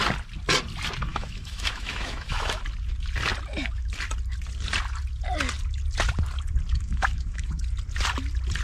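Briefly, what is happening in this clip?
Shallow water splashing and sloshing in many small, irregular splashes, with a few louder ones, as it is worked by hand in a wetland fishing spot.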